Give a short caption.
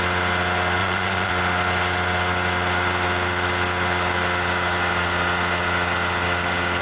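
Amphibious flex-wing microlight trike in cruising flight: its pusher engine and propeller run steadily with rushing wind.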